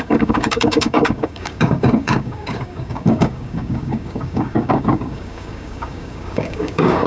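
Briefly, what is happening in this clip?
Clicks, taps and light rattles of hands working a metal electrical switch box, its power cord and a screwdriver.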